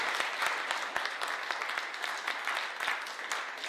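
An audience applauding: many hands clapping steadily in a dense patter.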